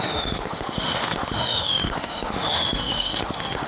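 Fireworks crackling and popping in a dense run, with repeated falling whistles, starting suddenly just after the start.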